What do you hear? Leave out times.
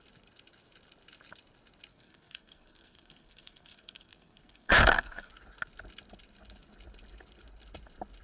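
Underwater ambience picked up by a diving camera: a steady hiss full of scattered crackling clicks.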